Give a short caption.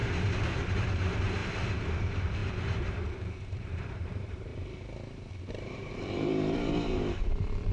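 2017 Yamaha WR250F's single-cylinder four-stroke engine running under way, with wind noise on the helmet camera.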